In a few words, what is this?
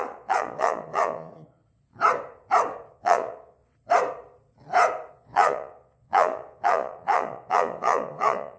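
dog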